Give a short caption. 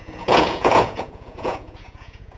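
Handling noise from moving things about on a workbench.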